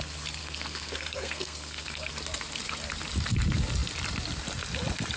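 Sausages sizzling in hot fat in a frying pan, with a steady crackle of small irregular pops and spits. A louder low rumble comes about three and a half seconds in.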